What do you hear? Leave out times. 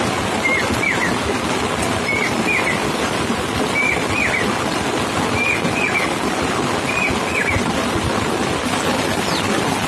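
Steady rain falling on wet ground and puddles.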